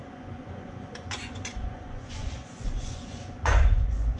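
Metal spoon and dishes clinking: a few light, quick clicks about a second in, then a louder knock near the end.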